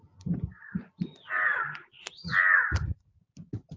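Two harsh bird calls, each about half a second long and about a second apart.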